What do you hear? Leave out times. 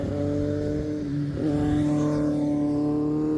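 Motorcycles passing one after another through a hairpin bend, each engine note rising as the bike accelerates out of the corner.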